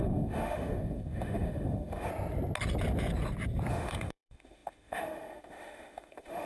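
Wind buffeting the camera microphone, a loud low rumble, with one sharp knock a little before halfway. About two-thirds in the sound cuts off abruptly and returns fainter after a short silence.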